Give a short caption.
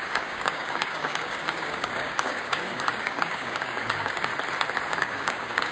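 Large audience applauding, a dense, steady clapping that does not let up.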